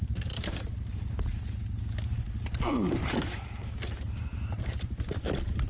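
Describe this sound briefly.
ATV engine running steadily, with repeated crunching, snapping and clattering of sticks and logging debris.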